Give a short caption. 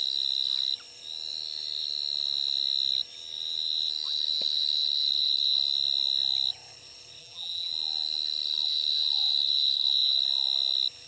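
A wild animal calls repeatedly in the bush.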